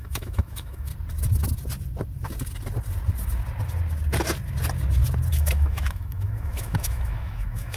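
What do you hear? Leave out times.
Scattered light clicks and knocks from handling the wiring harness inside a stripped car door's bare metal frame.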